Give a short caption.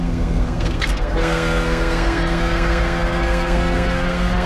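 Spec Miata's four-cylinder race engine, heard from inside the cockpit, running hard through corners.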